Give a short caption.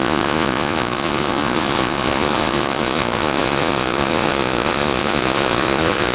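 EH500 electric locomotive hauling a container freight train at crawling speed, its cooling blowers running with a steady hum and the wheels giving thin high squeals over the rails.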